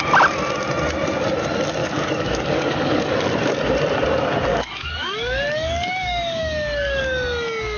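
A steady rushing noise with two short tones near the start. About four and a half seconds in it cuts off and a siren wail follows, rising in pitch, then falling slowly.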